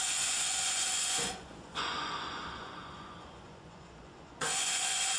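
Bird Mark IPPB ventilator hissing steadily with a faint whistle as it drives a positive-pressure breath and its albuterol nebulizer through the mouthpiece. The flow cuts off with a click about a second in, a softer hiss fades away as the breath is let out, and near the end the machine clicks on and hisses again for the next breath.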